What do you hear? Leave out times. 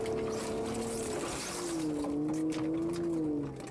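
Snowmobile engine running at a steady pitch.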